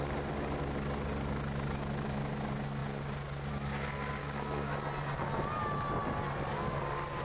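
Helicopter lifting off, with a steady turbine whine and rotor hum. The even hum breaks up about five seconds in as the aircraft leaves the ground and climbs.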